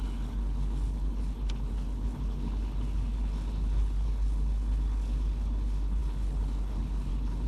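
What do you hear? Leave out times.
Steady low rumble inside the cabin of a moving car, engine and road noise as it drives on.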